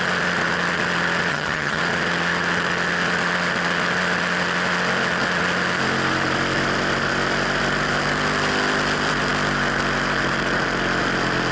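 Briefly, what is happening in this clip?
Sky Hawk 66cc two-stroke motorized bicycle engine running steadily while the bike is ridden.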